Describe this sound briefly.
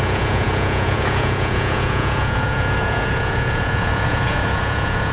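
Diamond Katana DV20's Rotax four-cylinder engine and propeller running steadily, heard from inside the cockpit.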